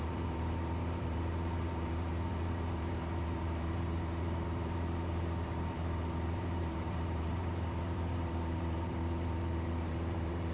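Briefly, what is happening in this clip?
Light airplane's engine and propeller droning steadily in cruise, heard inside the cockpit as a constant low hum with steady overtones.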